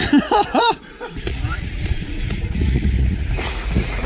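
A burst of laughter in the first second, then a steady low rushing rumble of wind on the microphone and trail noise from a mountain bike being ridden.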